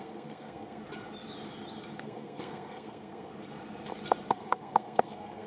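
Forest ambience: a steady background hiss with a few short, high bird chirps. About four seconds in, five sharp clicks come in quick succession, about four a second.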